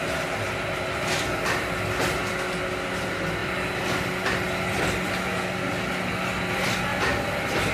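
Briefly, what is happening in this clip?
Paper plate making machine running.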